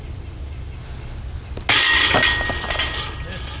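A putted golf disc striking a disc golf basket: a sudden metallic crash of chains about two seconds in, with a high jingling ring that fades over about a second.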